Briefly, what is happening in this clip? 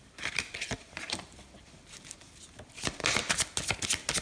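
A large deck of oracle cards being shuffled by hand. A few soft card clicks come first.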